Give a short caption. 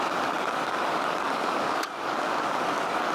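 Floodwater spilling over the full crest of a concrete dam wall, about 2.7 m deep over the top, and crashing into the turbulent plunge pool below: a steady, even rush of water.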